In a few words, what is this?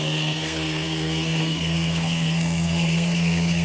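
router spindle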